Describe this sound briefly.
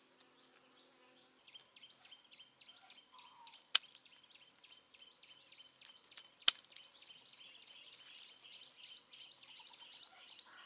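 Scissors snipping through lime stems: a few sharp, scattered snips.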